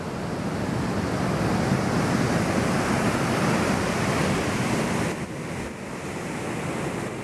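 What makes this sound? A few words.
ocean surf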